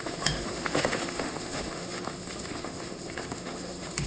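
Chicken necks cooking in butter with peppers and onions, sizzling and bubbling with a steady crackle of many small pops. A steady low hum runs underneath.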